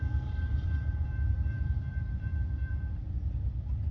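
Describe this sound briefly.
Low, steady rumble of a Union Pacific freight train moving away from a grade crossing.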